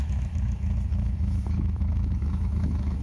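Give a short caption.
Air-cooled Volkswagen Beetle flat-four engine running steadily.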